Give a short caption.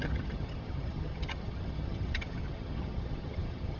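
A few short, sharp clicks and taps from fishing tackle being handled aboard a plastic kayak.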